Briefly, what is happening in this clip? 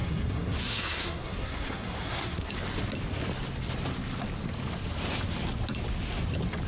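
Wind buffeting the microphone aboard a small wooden sailboat, a steady low rumble with water sloshing on the hull.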